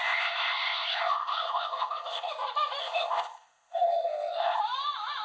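Plush monkey toy's built-in sound chip playing a wavering animal cry through its small speaker, the pitch wobbling up and down. It comes in two stretches, with a brief break just before three and a half seconds in.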